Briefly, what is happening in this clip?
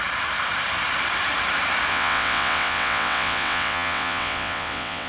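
Diesel push-pull regional train with a class 223 diesel locomotive running through the station.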